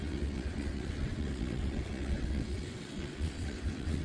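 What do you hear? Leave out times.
Freight train cars rolling past close by: a steady rumble with the clatter of steel wheels on the rails.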